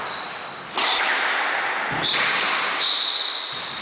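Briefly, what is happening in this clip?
A squash ball is struck by rackets and smacks off the court walls during a rally. Each hit is a sharp crack that rings out in the enclosed court.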